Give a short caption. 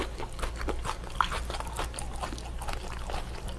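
Close-miked biting and chewing of a chunk of baked whole bacon: a dense run of crisp, crackly crunches.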